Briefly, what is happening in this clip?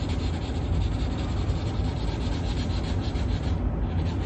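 Drawing tool rubbing and scratching across sketchbook paper in continuous strokes, with a few brief pauses.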